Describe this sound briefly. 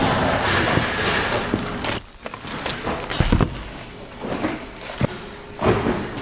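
Irregular knocks, taps and clatter of hand work on small parts.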